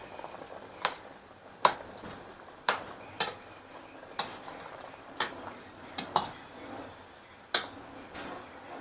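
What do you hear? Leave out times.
Metal spoon clinking against the sides of a stainless steel pot while stirring a simmering stew.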